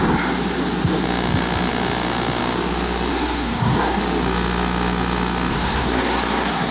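Steady low electrical hum and hiss of room tone, with a few faint clicks.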